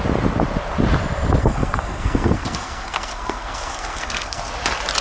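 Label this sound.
footsteps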